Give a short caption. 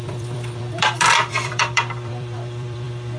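Metal cooking pot knocking and clinking as pieces of milkfish are set into it by hand.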